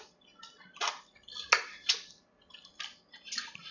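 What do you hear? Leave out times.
Close-up wet chewing and lip-smacking of a person eating chicken curry with puri by hand: a string of separate moist clicks and smacks.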